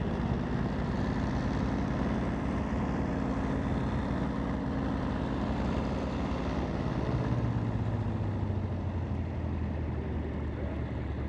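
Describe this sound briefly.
Grumman F8F Bearcat's Pratt & Whitney R-2800 radial engine running on the ground. Its pitch rises a little.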